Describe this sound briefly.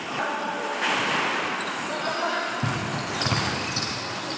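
Futsal ball being kicked and bouncing on a hard indoor court, several sharp impacts, among players' shouts and calls, with the echo of a large sports hall.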